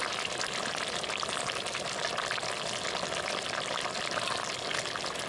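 Tamarind curry with fried pappadums boiling in a clay pot: a steady bubbling hiss scattered with many small pops and crackles.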